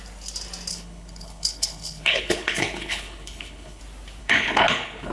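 Peri-peri seasoning shaken from a shaker jar onto raw chicken pieces: a faint sprinkling hiss, then a few rattling shakes and clicks, with a louder clatter about four seconds in.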